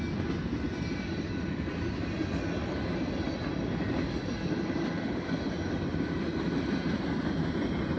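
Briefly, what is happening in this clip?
Freight train's autorack cars rolling past: a steady rumble of steel wheels on the rails with clickety-clack from the rail joints.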